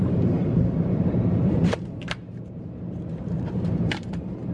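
Steady low hum with a few sharp clacks, from foam-and-plastic trays of pork chops being handled in a refrigerated meat case, the last of them about four seconds in.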